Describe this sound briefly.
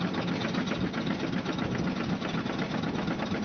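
1911 Stanley Steamer under way on the road: its two-cylinder steam engine running with a fast, even beat under road and wind noise.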